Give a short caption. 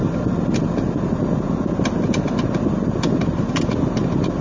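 Irregular sharp clicks from the W221's COMAND rotary controller as it is turned through the dashboard settings menu, over a steady low rumble in the car's cabin.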